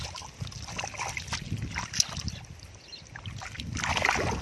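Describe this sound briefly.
Feet wading in shallow, muddy water.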